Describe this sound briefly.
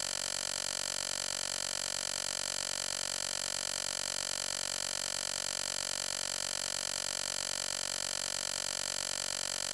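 A loud, steady buzzing drone that does not change at all.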